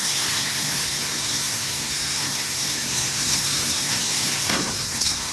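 Steady high hiss of an automated robotic welding line, with a couple of sharp machine clicks about four and a half seconds in as the fixture shuttles the steel workpiece into the welding cell.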